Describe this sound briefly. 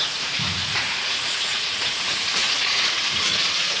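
Homemade pork sausage (linguiça) frying in a cast-iron pan on a wood-fired stove: a steady sizzle.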